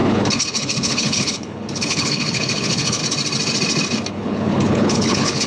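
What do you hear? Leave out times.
Metal lathe running with a large steel pipe spinning in its chuck while the tool turns down the outside.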